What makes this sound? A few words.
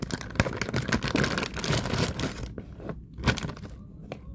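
plastic bag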